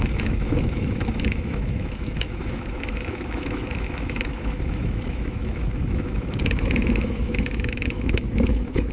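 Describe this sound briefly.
Mountain bike rolling over a snow-dusted dirt trail heard from a bike-mounted camera: a steady low rumble of wind and tyre noise on the microphone.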